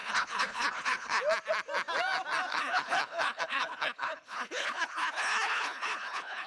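A group of men laughing loudly together in rapid, overlapping bursts of hearty, exaggerated laughter, as in a laughter club's deliberate group laughing.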